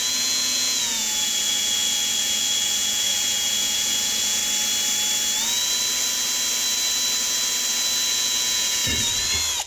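Cordless drill driving a quarter-inch twist bit through a metal pottery-wheel head, opening a pilot hole out to full size. A steady motor whine that rises in pitch just after the start, drops a little over a second later, rises again about five and a half seconds in, and stops suddenly near the end.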